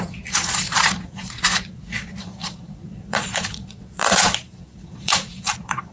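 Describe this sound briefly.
Packaging and small parts being handled and opened by hand.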